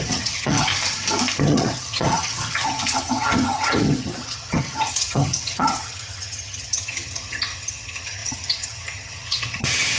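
Wooden spatula stirring chopped garlic frying in olive oil in a nonstick pan: light taps and scrapes against the pan over a faint sizzle, most of them in the first half.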